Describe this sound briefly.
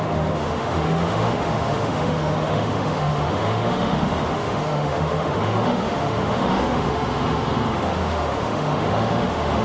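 Cummins diesel engine of an old Diamond REO dump truck running unevenly on ether (starting fluid) sprayed into its intake, with a heavy low throb. The tank ran dry and the fuel system has lost its prime, so the engine keeps going only on the ether.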